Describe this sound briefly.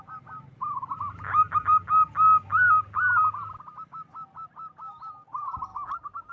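Zebra dove (perkutut) cooing: phrase after phrase of rapid staccato coo notes.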